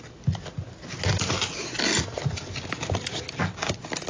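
Small cardboard puzzle box being opened by hand, the inner tray slid out: card scraping and rustling, with scattered sharp clicks, the loudest about a second in.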